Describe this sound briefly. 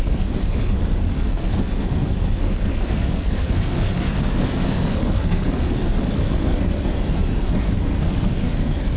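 Illinois Central freight train of covered hopper cars passing steadily: a continuous loud noise of steel wheels running on the rails, heaviest in the low end.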